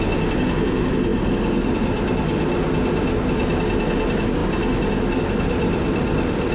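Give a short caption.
Honda D16 four-cylinder engine in an EK Civic idling steadily as it warms up.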